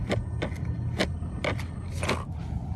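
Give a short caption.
A few sharp plastic clicks and knocks as a 1/8-scale RC buggy is handled and set down on dirt, over a steady low background rumble.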